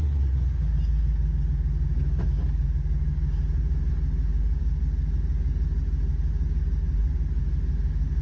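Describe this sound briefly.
Jeep Wrangler LJ's engine running at low revs, heard close through the hood, as the Jeep crawls over rocks.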